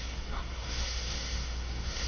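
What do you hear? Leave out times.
Two soft breaths near the microphone over a steady low electrical hum.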